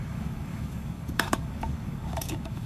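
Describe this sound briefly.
Stainless-steel vacuum flask and its lid being handled on a table after pouring tea: a few light, sharp metallic clicks and taps, over a steady low rumble.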